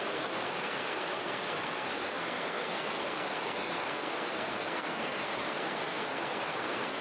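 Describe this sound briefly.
Fast-flowing river water rushing over rapids: a steady, even wash of water noise.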